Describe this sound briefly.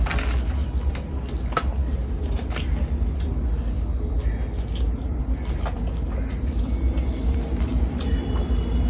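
Two people chewing mouthfuls of chole bhature, deep-fried bhatura bread and spiced chickpea curry, close to the microphone, with many small wet mouth clicks and bites. A steady low hum runs underneath.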